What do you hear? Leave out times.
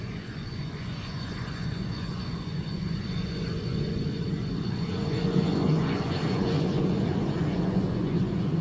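Jet engines of a Northrop F-5E Tiger II running at low power during the landing roll-out: a steady rumble with a thin high whine.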